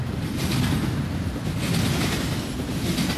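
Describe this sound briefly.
Double-stack container well cars of a freight train rolling past.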